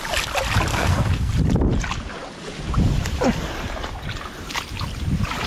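Muddy water sloshing and splashing as people wade through a shallow weedy pond, with wind buffeting the microphone.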